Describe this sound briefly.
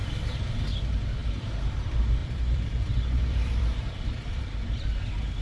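Steady low rumble of car and road traffic, heard from inside a car's cabin in slow traffic.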